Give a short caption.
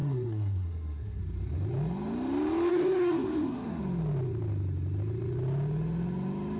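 Car engine note from an active sound module switched on, a V8-style sound.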